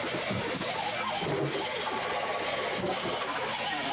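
Handheld grinder grinding down welds on a steel rocker panel, a harsh, continuous grinding of metal with a rough, uneven texture.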